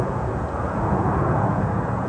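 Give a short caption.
Airbus A320-232's twin IAE V2500 turbofan engines at takeoff thrust during the takeoff roll.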